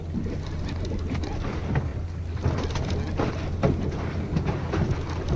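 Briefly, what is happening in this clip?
Boat's outboard motor idling with a steady low hum, under wind buffeting the microphone. Over it come irregular clicks and rattles as a conventional reel is cranked to bring up a fish.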